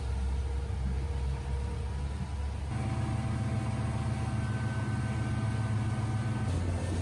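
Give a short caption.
Twin outboard motors running under way, a steady low drone with wind and water noise.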